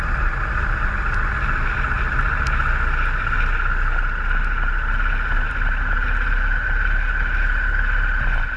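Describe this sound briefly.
Motorcycle riding at steady speed on a wet road, heard from a bike-mounted camera: continuous wind rush and rumble over the camera with engine and tyre noise, and a steady whine that drifts slowly in pitch.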